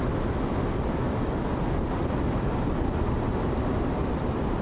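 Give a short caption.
Steady road and wind noise inside a vehicle moving at highway speed.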